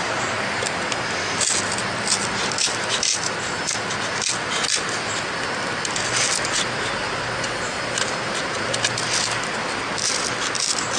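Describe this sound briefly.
Knife cutting corrugated cardboard: a run of short, irregular clicks and scrapes as the blade scores and cuts through.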